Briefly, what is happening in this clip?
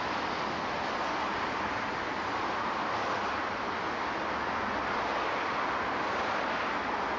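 Steady road and traffic noise from a car driving in dense city traffic.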